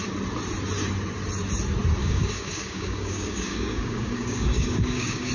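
Low rumble of a distant motor vehicle, with a steady low hum coming in near the end.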